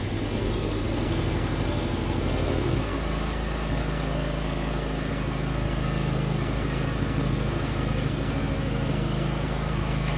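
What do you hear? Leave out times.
Cub Cadet RZT-50 zero-turn riding mower's engine running steadily as the mower drives out, running again after a replaced carburetor and crankshaft seal.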